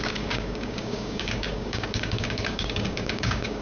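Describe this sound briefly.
Computer keyboard typing in short bursts of keystrokes with brief pauses between them, over a faint steady hum.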